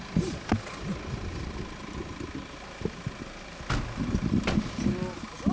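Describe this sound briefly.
A Peugeot saloon pulling up and stopping on cobblestones.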